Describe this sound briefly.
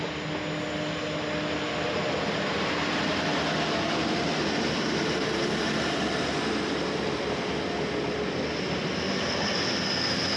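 A train drawing near and growing steadily louder. Steady humming tones come first.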